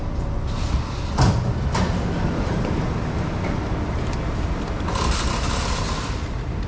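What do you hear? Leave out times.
Singapore MRT train and underground station.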